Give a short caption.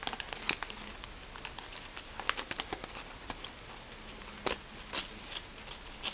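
A sheet of paper crinkling and tearing as a small pet paws and bites at it, in scattered short rustles.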